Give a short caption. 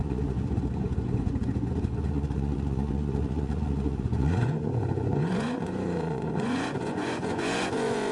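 GM LS-series V8, swapped into a Mercedes 380SL, heard from behind the car at its exhaust tips.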